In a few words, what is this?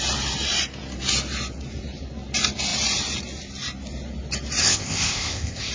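scraping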